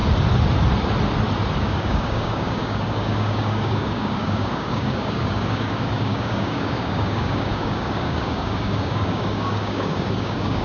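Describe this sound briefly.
Distant Pilatus PC-12/45 single-engine turboprop with a four-bladed propeller cruising high overhead.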